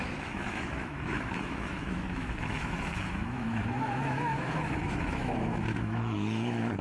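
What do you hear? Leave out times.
Mitsubishi Lancer Evolution rally car's engine revving hard on a stage, pitch climbing and dropping with quick gear changes, the car passing close with tyre noise.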